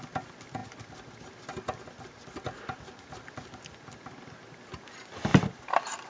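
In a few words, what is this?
screwdriver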